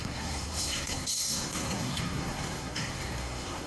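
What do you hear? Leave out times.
Metal spoon clinking and scraping against a ceramic plate while fried rice is eaten: scattered sharp clinks, irregular and unhurried.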